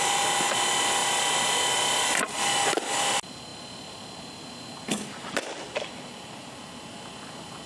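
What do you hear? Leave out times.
Softball bat hitting pitched balls.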